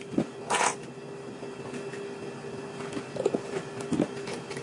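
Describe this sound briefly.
Hand-stitching a leather rifle scabbard.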